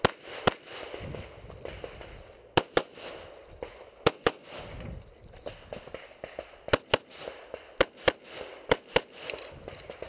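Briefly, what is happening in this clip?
Semi-automatic pistol fired in quick pairs, about twenty shots in short strings with pauses between them.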